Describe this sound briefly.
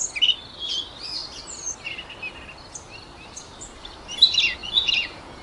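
Several songbirds chirping and singing in the trees, with many short, high, overlapping calls over a faint steady hiss.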